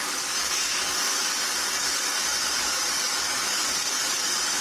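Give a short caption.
Plastic vacuum storage bag crinkling as it is handled.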